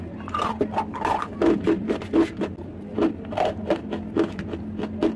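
Close-miked crunching and chewing of hard, dry earthy lumps, with irregular crunches several times a second, densest in the first half.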